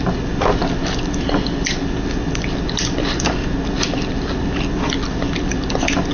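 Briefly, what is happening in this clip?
Close-up chewing and mouth sounds of someone eating a meal of ham, potato salad, mac and cheese, kale and cornbread, with scattered short clicks over a steady low hum.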